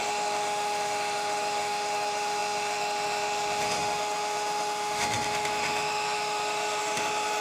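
Electric hand mixer switched on and running steadily with a constant whine, its beaters whisking red food colouring into red velvet cake batter in a glass bowl. A few quick ticks come a little past halfway.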